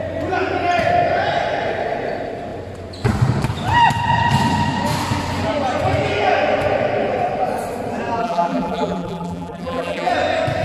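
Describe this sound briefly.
A volleyball being struck and bouncing on a sports-hall court, sharp slaps that ring on in the large hall.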